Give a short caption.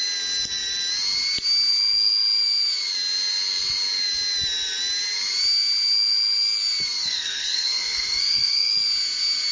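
Small electric motor whining steadily, plausibly an electric fishing reel winding in line with a heavy fish on. Its pitch dips briefly now and then as if under load.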